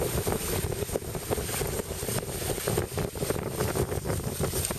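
Wind buffeting the microphone, with water rushing along the hull of a sailing yacht under way.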